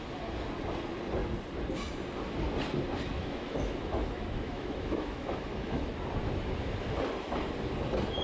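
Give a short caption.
Choshi Electric Railway train running on the line, its wheels clacking over the rail joints, heard through open carriage windows.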